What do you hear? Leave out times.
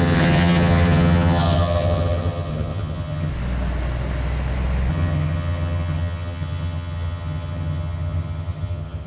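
Scania 420 diesel truck driving past under power, its turbocharger fitted with a "pente" comb insert that makes it whistle.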